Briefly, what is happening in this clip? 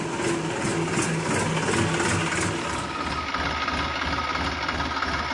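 Massey Ferguson 245 DI tractor's three-cylinder diesel engine idling steadily.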